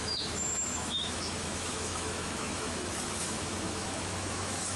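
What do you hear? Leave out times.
A small bird chirping: three quick falling chirps.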